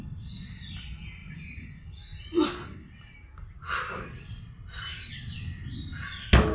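Birds chirping over a steady low outdoor rumble, with two brief knocks partway through and a sharp, ringing clank about six seconds in as the barbell is set down on the ground.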